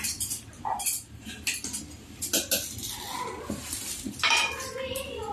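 Cashews being cut into small pieces with a knife over a steel plate: scattered faint sharp clicks of the blade and pieces on the metal, a few of them louder.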